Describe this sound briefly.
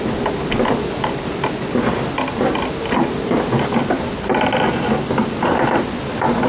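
Scattered clicks and light taps of a replacement laptop digitizer glass panel being handled and pressed down onto the taped lid frame.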